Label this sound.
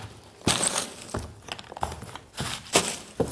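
paper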